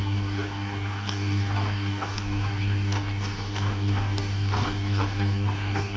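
Samsung front-loading washing machine turning its drum during the second rinse: a steady motor hum with water splashing and scattered small clicks from the tumbling load.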